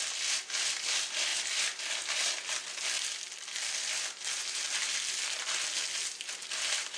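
Ritz crackers being crushed by hand inside their plastic sleeve: a continuous run of irregular crunching and crackling from the crackers, mixed with the crinkle of the plastic wrapper.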